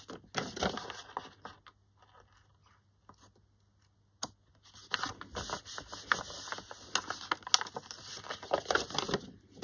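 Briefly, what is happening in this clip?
Scissors cutting through paper.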